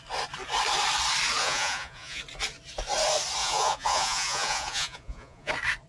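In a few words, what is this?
tool on paper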